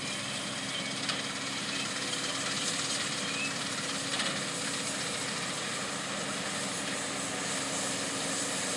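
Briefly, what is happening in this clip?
Deutz-Allis Gleaner L3 combine running under load while harvesting wheat: a steady engine and threshing drone.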